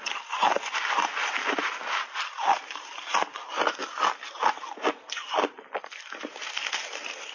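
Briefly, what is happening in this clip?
Close-up crunching of refrozen shaved ice being chewed in big mouthfuls: a fast, unbroken run of crisp, crackly crunches.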